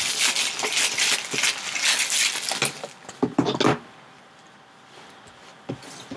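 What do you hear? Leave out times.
Plastic shrink wrap crinkling and tearing as it is worked off a sealed trading-card box: three short bursts.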